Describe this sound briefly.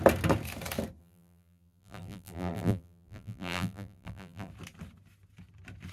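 Hands handling and fitting LEGO Technic plastic parts: scattered clicks and clacks, with several short bursts of rustling.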